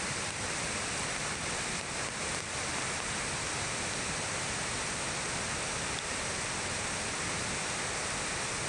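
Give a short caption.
Water pouring over the crest of a concrete dam spillway in operation: a steady, even rushing noise that holds without change.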